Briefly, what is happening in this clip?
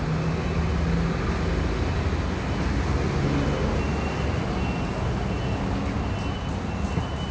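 Loud city street traffic: vehicle engines running and passing, with a strong low rumble.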